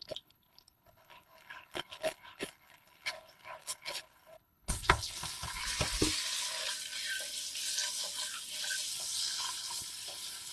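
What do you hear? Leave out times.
Small knife scrapes and taps on boiled eggs.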